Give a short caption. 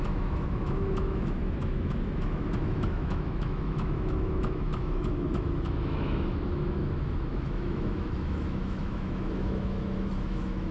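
Ford Mustang's engine and exhaust droning steadily from inside the cabin at highway speed, mixed with road noise.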